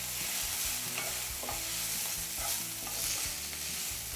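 Green peas, chopped green chillies and ginger-garlic paste sizzling steadily in hot oil while a wooden spatula stirs them around the frying pan, scraping the pan's base.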